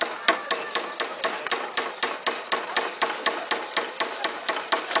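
Hammer driving a nail into a wooden frame, in quick, even blows of about five a second.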